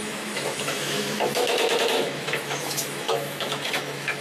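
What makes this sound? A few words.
hand tool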